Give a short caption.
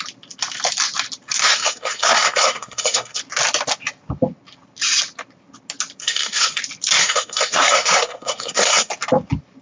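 Foil and plastic trading-card pack wrappers crinkling and tearing as packs are handled and opened, in several bouts of close crackling with short pauses between, over a faint steady hum.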